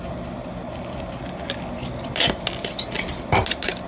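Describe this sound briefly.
Scissors snipping thin aluminium beer-can sheet: a few sharp snips.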